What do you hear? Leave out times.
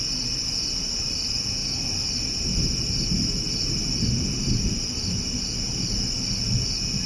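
Steady chorus of crickets trilling in several high, unbroken bands.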